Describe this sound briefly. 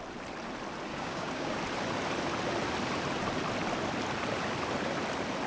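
Creek water rushing.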